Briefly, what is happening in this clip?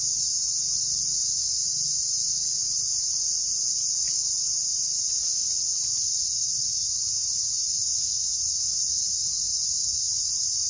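Steady, high-pitched chorus of forest insects droning without a break, over a low rumble.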